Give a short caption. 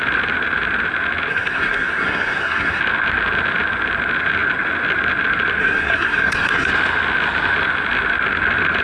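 Steady wind and road noise from a bicycle ride, picked up by a bike-mounted action camera.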